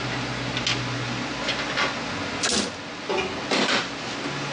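Sharp metal clinks and clanks of hand tools and transmission parts being handled on a workbench, about five in all, the loudest in the second half, over a steady fan hum.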